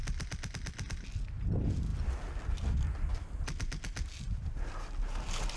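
Krytac airsoft rifle firing two full-auto bursts, about ten shots a second: a longer burst at the start and a short one of about six shots near the middle. Dull thumps come between the bursts.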